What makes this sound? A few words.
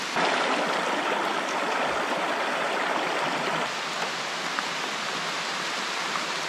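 rain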